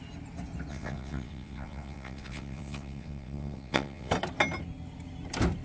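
An engine idling steadily, with several sharp metal clanks from the trailer coupler and hitch being fitted, the loudest one near the end.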